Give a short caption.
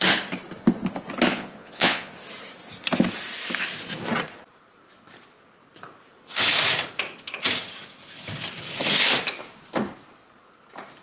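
A run of sharp plastic clicks and knocks from a kimchi container being handled.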